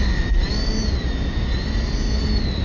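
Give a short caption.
KX-3B quadcopter's electric motors whining faintly and high, the pitch wavering up and down as the craft manoeuvres, over a low rumble.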